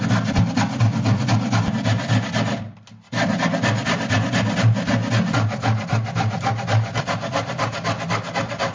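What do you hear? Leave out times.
Narrow-bladed hand saw cutting a curve through stacked plywood sheets with fast back-and-forth strokes, in long runs broken by brief pauses.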